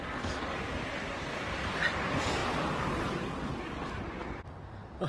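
Wind noise buffeting a handheld phone's microphone during a run, steady rushing until it eases about three-quarters of the way through as the runner stops. Near the end come a couple of short, sharp gasps for breath.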